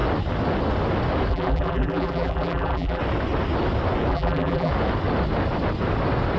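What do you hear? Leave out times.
Onboard sound of a Honda CB223S motorcycle under way: its air-cooled single-cylinder engine running steadily, mixed with wind rushing over the microphone.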